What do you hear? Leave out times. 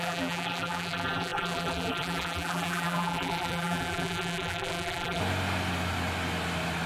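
A four-wheel drive's engine revving hard several times.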